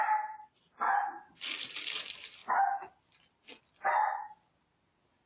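A dog barking four times, short single barks about a second apart, with a second of hiss between the second and third bark.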